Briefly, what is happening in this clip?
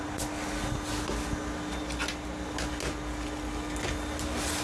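Handling noises: a scatter of short, sharp clicks and taps.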